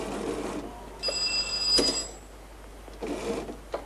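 An old typewriter rigged as a hand-cranked machine being cranked, with a rattling, mechanical sound; about a second in a bell rings clearly for about a second, and a few sharp clicks follow near the end.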